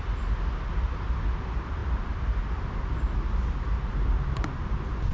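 Steady outdoor noise: a low rumble of wind buffeting the microphone over a hiss of flowing river water. There is one sharp click about four and a half seconds in, and a louder gust of rumble near the end.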